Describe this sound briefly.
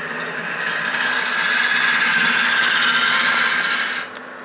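Wood being worked by a tool against a spinning bowl blank on a woodturning lathe.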